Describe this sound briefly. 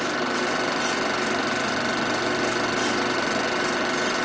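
Film projector running steadily, a constant mechanical whir from its motor and film transport.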